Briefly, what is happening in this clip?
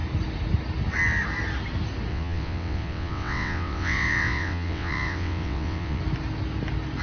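Indian house crows (Corvus splendens) cawing.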